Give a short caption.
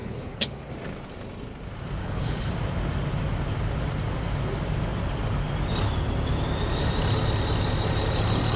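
Caterpillar diesel engine of a Peterbilt 362 cabover truck running on the road.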